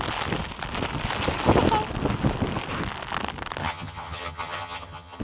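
Steady rain, with many sharp drops tapping close on the microphone.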